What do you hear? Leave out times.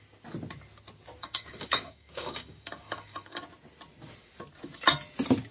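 Metal clicks, clinks and knocks of hand tools on a Maytag Model 72 twin-cylinder engine as a spark plug is taken out to check it for oil fouling.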